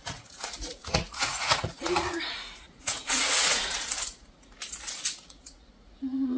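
Cellophane-wrapped packs of scrapbook die cuts being handled and shuffled: plastic crinkling and rustling, with light taps and clicks as packs are set down on a wooden table. The rustle is loudest about halfway through.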